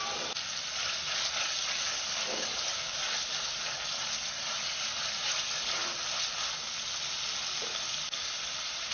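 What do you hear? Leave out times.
Diced chicken, onion and garlic sizzling as they fry in butter in an enamel pot, stirred with a spatula that scrapes and taps against the pot a few times.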